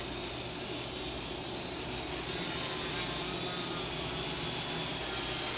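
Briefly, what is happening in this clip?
X525 quadcopter's motors and propellers buzzing steadily in flight, the pitch wavering up and down as the throttle changes.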